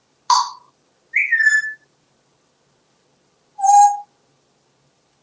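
African grey parrot vocalizing: two sharp clicks a second apart, then a short falling whistle about one and a half seconds in and a short steady whistled note about four seconds in.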